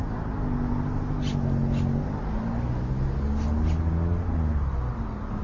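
A road vehicle's engine running close by, its pitch shifting up and down and loudest a little after halfway. A few short sharp clicks sound over it.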